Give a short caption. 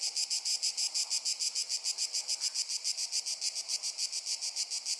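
Summer insect chorus.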